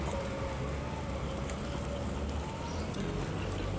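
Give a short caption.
Döner stall ambience.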